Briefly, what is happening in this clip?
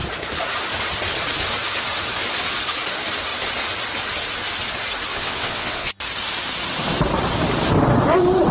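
Hail pelting down on a parked SUV and the ground around it, an even hiss that slowly grows louder.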